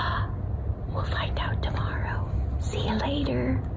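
A woman's quick, sharp gasp, followed by a few seconds of soft whispering.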